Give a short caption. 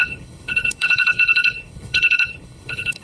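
Smartphone alarm ringing: a repeating pattern of short groups of rapid, high, pulsed beeps.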